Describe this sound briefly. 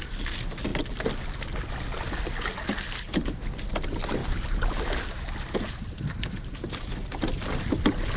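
Single racing scull being rowed: water washing along the hull and oar splashes, with irregular knocks of the oars and rigging, over wind buffeting the camera's microphone.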